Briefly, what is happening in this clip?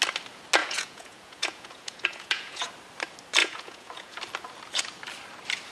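Quick, irregular clicks and crackles of hard plastic: a training push dagger's tip knocking and scraping against a plastic anatomical skull and its hinged jaw as the skull is handled.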